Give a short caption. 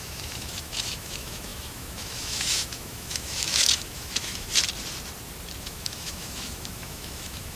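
A metal spoon and a knife scraping and dragging over floured baking paper as they fold a soft bread dough.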